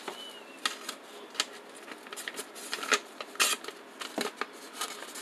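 Several irregular sharp clicks and snaps as a blue-handled Kobalt hand cutter is worked, its jaws snapping shut, with paper being handled and set down.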